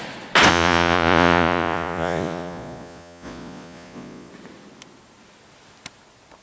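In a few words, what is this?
door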